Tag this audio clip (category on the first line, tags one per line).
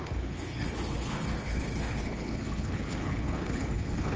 Sound effects > Other mechanisms, engines, machines
Construction
equipment
hardware
live-wire
saw
trucks
working